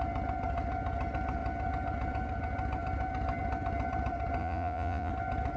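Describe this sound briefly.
Japanese railway level-crossing alarm bell ringing in its standard tone, a steady pitched ding repeating rapidly and evenly while the crossing is closed for an approaching train. A constant low rumble runs underneath.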